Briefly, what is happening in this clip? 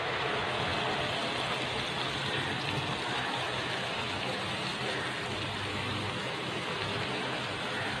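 Hot oil sizzling steadily as balls of banana-and-wheat-flour batter deep-fry in a pan.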